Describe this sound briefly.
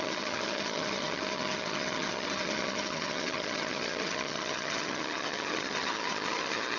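Chevrolet 4.1-litre straight-six engine running steadily on producer gas from a wood gasifier, its pitch wavering slightly up and down as the gas mix is adjusted.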